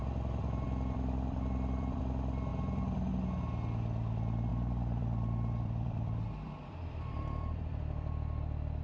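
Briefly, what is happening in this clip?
Unmuffled diesel engine of an oilfield bed truck running under load.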